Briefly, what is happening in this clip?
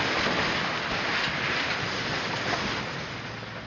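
Brick industrial chimney collapsing after an explosive demolition charge.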